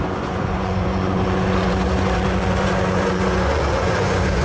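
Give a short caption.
Diesel freight train passing.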